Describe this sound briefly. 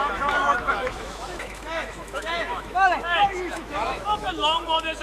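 Indistinct voices of several men talking and calling out, overlapping throughout.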